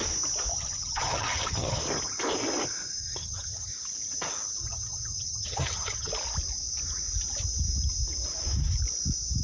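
Water sloshing and splashing around a man wading in a river, loudest about one and a half seconds in, over a steady high drone of insects.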